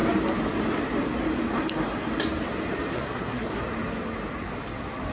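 New York City Subway R32 train running past the platform, its sound slowly getting quieter, with two brief high squeaks about one and a half and two seconds in.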